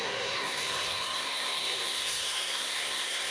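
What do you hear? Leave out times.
Circular saw running non-stop while making repeated shallow passes, about half an inch deep, across a framing board to cut a dado. A pretty loud, steady motor whine that dips slightly in pitch now and then as the blade bites into the wood.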